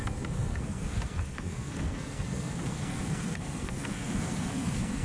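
A moving dog sled: wind buffets the microphone and the runners rumble steadily over the packed snow trail, with a few faint light ticks from the sled.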